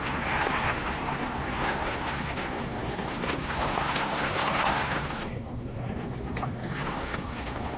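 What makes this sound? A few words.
surf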